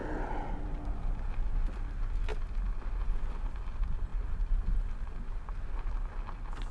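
Steady low rumble of a car driving slowly along a gravel road.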